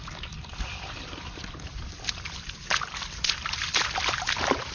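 Splashing and sloshing in shallow field water as fish are grabbed by hand, in irregular bursts that get busier and louder about three seconds in.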